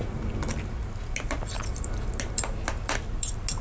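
Metal spoon and fork clinking and scraping against a plate while picking at fish, a run of sharp clicks that grows busier in the second half, loudest near the end.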